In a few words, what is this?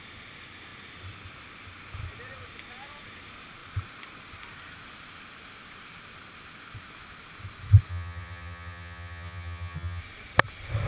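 waterfall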